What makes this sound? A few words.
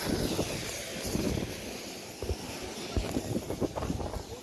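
blowhole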